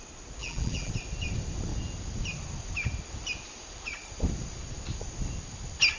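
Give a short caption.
Wind gusting on the microphone.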